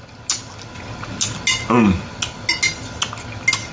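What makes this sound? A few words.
fork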